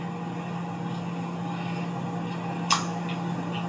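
A steady low electrical or mechanical hum over a faint even hiss, with a single short click about two and a half seconds in.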